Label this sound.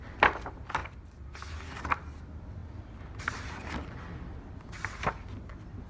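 book pages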